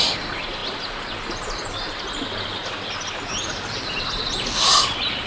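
Small birds chirping and calling over a steady outdoor background hiss, with two louder short harsh calls, one just after the start and one about four and a half seconds in.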